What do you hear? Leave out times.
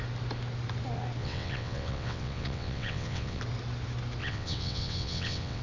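Birds chirping.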